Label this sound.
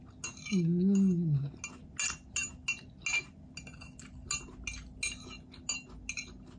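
fork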